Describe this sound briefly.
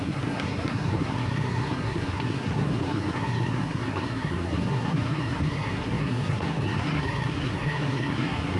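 Steady engine hum and road noise of a car, heard from inside the moving car.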